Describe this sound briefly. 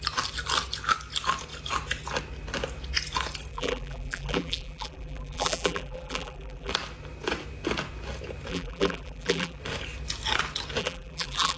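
Hard ice sticks crunched and chewed, with many irregular sharp cracks as pieces are bitten off and ground between the teeth, some of the ice coated in matcha powder.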